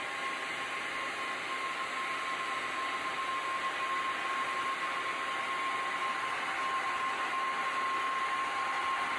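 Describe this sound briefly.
Heat gun running steadily, blowing hot air across wet epoxy resin: a constant rush of air with a steady whine from its motor, swelling a little now and then as it is moved over the pour.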